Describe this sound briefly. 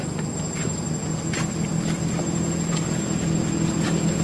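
Outdoor ambience.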